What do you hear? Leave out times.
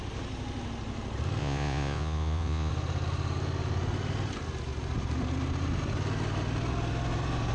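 Yamaha FZ-07's parallel-twin engine running under way, its pitch climbing and falling several times as the bike accelerates and eases off, over road noise.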